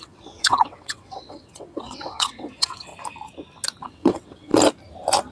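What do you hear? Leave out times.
Close-up mouth sounds of a person chewing food, with wet clicks and crunches.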